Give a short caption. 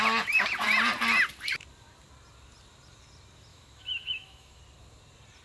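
A flock of farm waterfowl calling and honking in a dense, noisy chorus, in two long spells with a brief lull between. It stops abruptly, and a single short call follows.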